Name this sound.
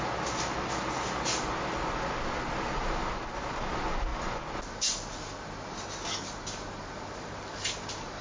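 teapot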